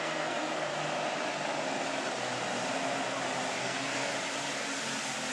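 Modified John Deere farm tractor's diesel engine running at full throttle under heavy load as it pulls a weight-transfer sled, loud and steady throughout.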